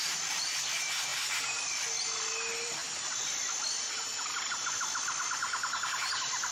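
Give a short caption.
Forest ambience: a steady high-pitched insect drone.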